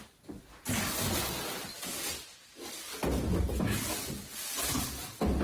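Cardboard shipping boxes and bubble-wrap packing being handled on a table: rustling and scraping, then two heavy thumps about three and five seconds in as the boxes are moved and set down.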